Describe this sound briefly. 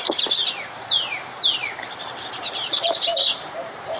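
Several wild birds chirping and calling.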